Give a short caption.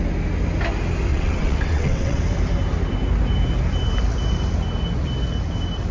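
Vehicle engines and street traffic, with a steady low engine hum.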